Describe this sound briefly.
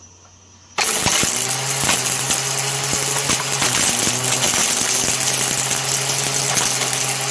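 A 4.5-inch SKIL angle grinder drives a homemade chain-mill rock crusher.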